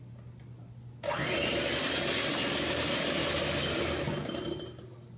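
Electric hand mixer switched on, its beaters running in a bowl of butter as it is creamed. It starts about half a second in, runs steadily for about three seconds, then winds down and stops.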